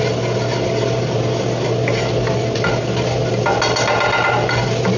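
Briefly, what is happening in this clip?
A wooden spoon stirring butter melting in a nonstick frying pan.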